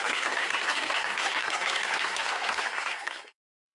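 A crowd of people applauding, with a few voices rising over the clapping early on; the applause cuts off suddenly about three and a half seconds in.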